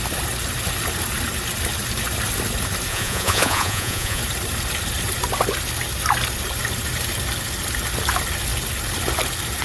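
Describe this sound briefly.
Koi splashing at the water surface as they crowd a hand to take food pellets.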